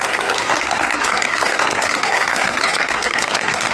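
Football supporters in a stadium applauding: many hands clapping at once in a dense, uneven patter, without a clear beat.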